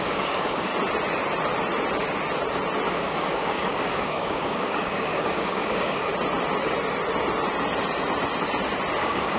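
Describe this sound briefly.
Coaches of an Indian Railways express train running through the station at speed without stopping: a steady loud rush of wheels on rail and moving air.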